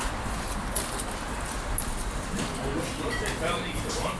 Bratislava, Market at Zilinska Street - Refreshment joint